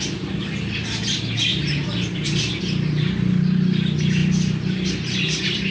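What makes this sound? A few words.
birds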